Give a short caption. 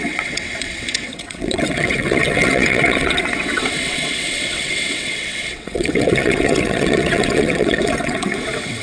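Scuba diver's regulator breathing heard underwater.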